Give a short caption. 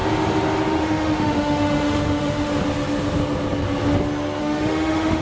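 Motorboat engine running at speed while towing an inflatable tube.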